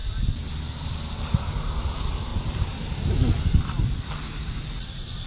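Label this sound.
insects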